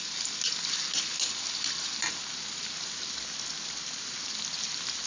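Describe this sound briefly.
Oil sizzling in a pan as tomatoes, onions and garlic sauté, with a spatula stirring and clicking against the pan. The sizzle stops and starts abruptly several times.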